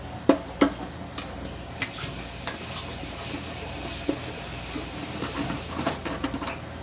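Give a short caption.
Screwdriver turning screws out of the plastic feet on a Union electric rice cooker's metal base.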